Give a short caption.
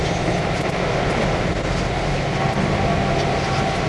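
Keihan 8000 series electric train running, heard from inside its front car: a steady rumble of wheels on rail with faint whining tones that drift slowly up and down in pitch, and an occasional click.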